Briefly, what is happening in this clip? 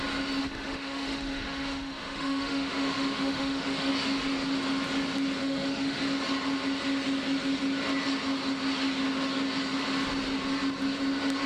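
Boeing 777-200 airliner's twin jet engines at idle thrust as it taxis in slowly.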